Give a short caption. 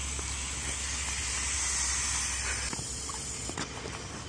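A man blowing breath into the valve of an inflatable camping pillow: a steady airy hiss that builds.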